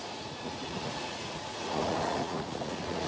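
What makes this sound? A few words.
passenger train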